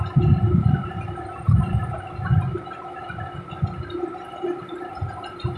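Irregular low rumbles and bumps on the microphone, bunched in the first second and recurring a few times after, over a steady background hum.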